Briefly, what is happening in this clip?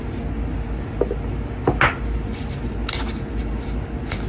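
Cardboard packing around a photocard being handled and pried open by hand: soft rustling broken by about five sharp clicks and snaps.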